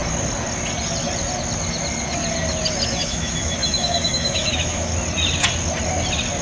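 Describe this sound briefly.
Outdoor nature ambience.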